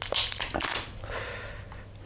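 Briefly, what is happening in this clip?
Shell of a large spicy fried prawn being cracked and pulled apart by hand: a crinkly crackling.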